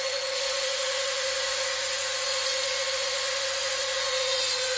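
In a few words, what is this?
electric motor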